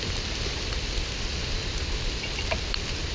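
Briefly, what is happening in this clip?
Steady light rain falling in woodland, an even hiss.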